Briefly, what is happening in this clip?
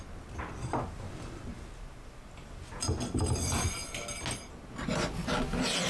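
Assembly handling noise from a wooden jig: light clicks and knocks of wooden blocks.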